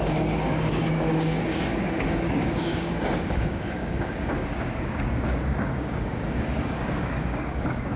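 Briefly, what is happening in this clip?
Okayama Electric Tramway streetcars running on street track: a streetcar's steady motor hum and wheels on the rails, mixed with passing road traffic.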